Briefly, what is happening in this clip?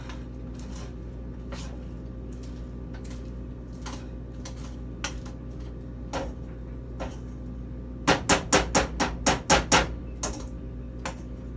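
A spoon stirring popcorn through a sticky Jell-O and sugar syrup in a large pan, giving scattered light clicks and scrapes against the pan.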